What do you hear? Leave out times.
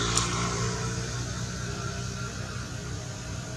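Small motorcycle engine running.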